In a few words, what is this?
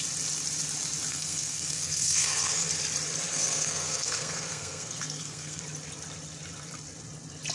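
pouring water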